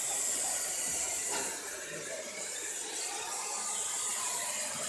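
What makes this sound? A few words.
cutting torch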